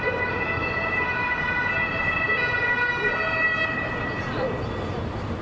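A steady high-pitched tone with overtones, held without changing pitch and cutting off about four and a half seconds in, over steady street noise.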